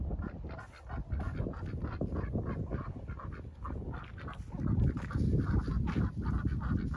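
Domestic white ducks quacking repeatedly as they are herded along, with a louder low rumble about four and a half seconds in.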